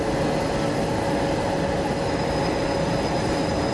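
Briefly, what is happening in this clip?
Fighter jet's engine roar heard at a distance, steady with a constant whine.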